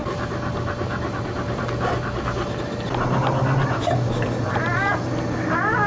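Boxer mother dog panting steadily just after giving birth to her litter. Near the end come two brief bursts of high, wavering squeaks from the newborn puppies.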